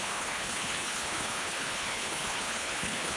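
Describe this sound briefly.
Steady rush of water down a 200-foot slide waterfall, sheeting over a sloping rock face in high spring flow.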